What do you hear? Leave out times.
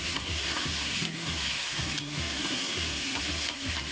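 Diced beef, carrot and potato chunks frying in a pot while they are stirred with a wooden utensil.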